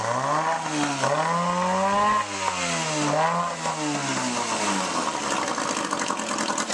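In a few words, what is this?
outboard motor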